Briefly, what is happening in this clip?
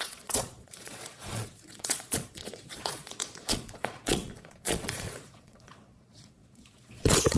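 Glossy slime being stretched, folded and squeezed by hand, giving sticky crackling and tearing sounds in irregular bursts with short pauses between them.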